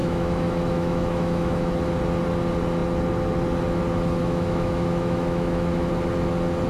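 Bajaj Pulsar RS 200's single-cylinder engine held at a steady high speed flat out at top speed, with heavy wind rumble on the microphone. The rider puts the engine's failure to pull further down to its rev limiter.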